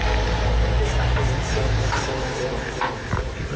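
Muffled low bass from a beat played on a small sampler, heard through the room, with a few sharp clicks about halfway through and near the end.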